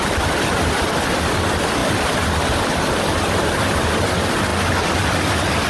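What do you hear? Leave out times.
Small waterfall and rocky creek running: a steady rush of water spilling over rocks into a pool and cascading between boulders.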